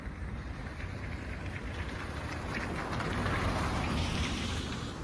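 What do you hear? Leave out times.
A vehicle passing on the street.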